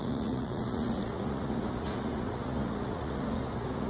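Short hiss of compressed air bled from the air fork's low-pressure chamber as a tool presses its valve, cutting off about a second in. A steady low hum of shop machinery runs underneath.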